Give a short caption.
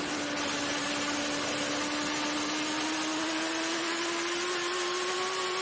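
BMW S1000RR superbike's inline-four engine running at high revs on track, under a strong rushing hiss of wind.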